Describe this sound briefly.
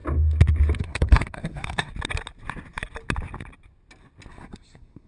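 A steady low rumble.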